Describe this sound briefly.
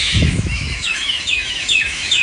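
A dense chorus of many birds chirping and calling at once, short high calls overlapping without pause.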